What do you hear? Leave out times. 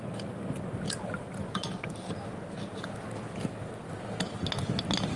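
Scattered clicks and light taps of metal plumbing fittings being handled, as a brass valve fitting is screwed onto the outlet of an electric surface water pump.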